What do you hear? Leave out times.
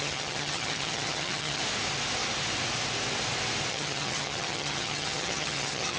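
Steady, even noise of fish-processing machinery running on board a fishing vessel, with a faint steady hum.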